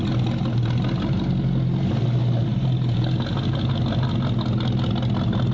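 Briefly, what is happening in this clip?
400 stroker Chevrolet small-block V8 running at a steady idle through a Remus side exhaust.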